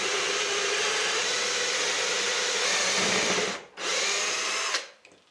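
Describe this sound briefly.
Cordless drill with a 6 mm bit boring a through hole in melamine-faced particle board, guided by a doweling jig.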